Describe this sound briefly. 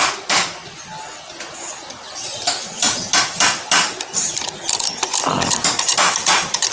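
Handling noise from a phone held close: irregular sharp clicks and taps, sparser for a moment.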